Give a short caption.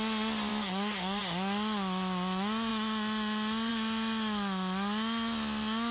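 Stihl two-stroke chainsaw revved to full throttle and cutting through a northern red oak limb. Its high engine note wavers and sags repeatedly as the chain bites into the wood.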